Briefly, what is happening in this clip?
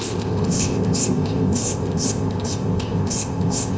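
Aerosol spray paint can.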